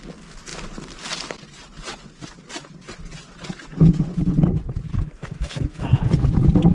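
Footsteps of a person walking down a hiking trail, faint and irregular at first, then louder and heavier from about halfway through.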